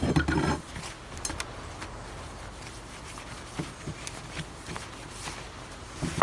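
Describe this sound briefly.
A cloth rubbing along a steel muzzleloader rifle barrel during browning.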